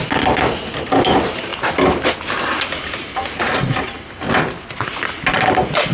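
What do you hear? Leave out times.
Loose steel wire strands of a wire rope being handled and worked in a vise during a wire splice: irregular metallic clicks, scrapes and rattles.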